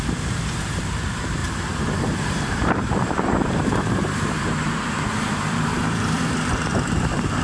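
Tuk-tuk engine running as the auto rickshaw drives along, its note shifting up and down, with wind noise on the microphone.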